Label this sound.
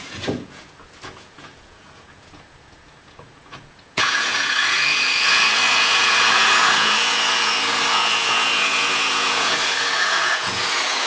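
jigsaw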